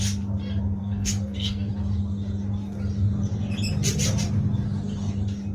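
Caged budgerigars giving short, harsh chirps and squawks, a few scattered calls with a cluster about four seconds in, over a steady low hum.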